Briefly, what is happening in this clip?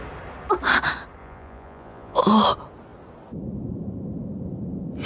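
A few short wordless vocal sounds, gasps and grunts from anime characters' voices, separated by quiet.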